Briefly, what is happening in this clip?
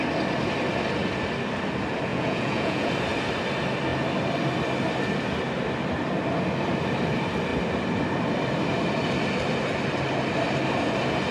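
Diesel locomotive hauling a train of passenger coaches past at close range.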